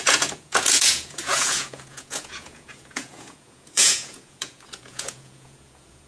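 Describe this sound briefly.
Plastic multi-disc DVD case being handled: irregular sharp clicks and taps of hard plastic disc trays and discs, with short scraping rustles, coming in clusters separated by pauses.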